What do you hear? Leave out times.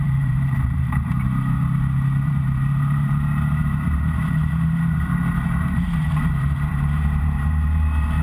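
Engine of an open-cockpit track car heard from onboard at speed, holding a steady note that dips in pitch and climbs back a handful of times as the driver shifts or lifts for corners.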